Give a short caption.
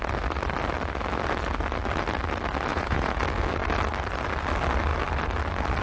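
Twin ALCO diesel locomotives, a WDM-3A and a WDM-3D, approaching and passing at the head of a loaded RO-RO truck-carrying freight train.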